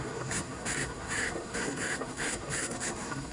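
Pencil sketching on paper: a series of short, faint scratching strokes, about two to three a second, starting about half a second in.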